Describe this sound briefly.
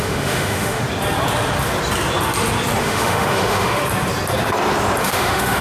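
Table tennis balls clicking off paddles and tables, with voices in the hall over a steady low background hum.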